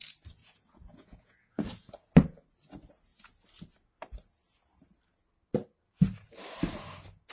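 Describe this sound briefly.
Cardboard box being slit open along its taped seam and its flaps pulled back: irregular tearing and rustling with a few sharp knocks.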